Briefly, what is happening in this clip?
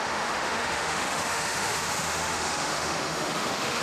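Road traffic.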